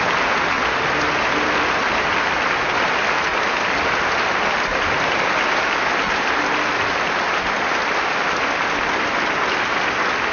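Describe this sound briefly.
Large concert audience applauding.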